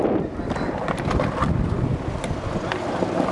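Skateboard wheels rolling over rough concrete: a steady low rumble with a few light clicks from cracks in the pavement, with wind buffeting the microphone.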